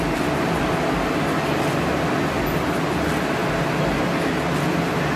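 Railway station ambience: a steady rumble and low hum from passenger trains standing at the platforms.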